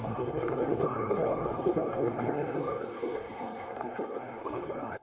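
Scuba regulator exhaust bubbles gurgling and crackling underwater as divers breathe during a slow ascent, with a hiss lasting about a second midway and a brief break in the sound just before the end.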